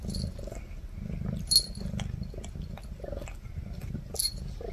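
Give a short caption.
Domestic cat purring faintly as she chews on a feather wand toy, with a few short, light jingles.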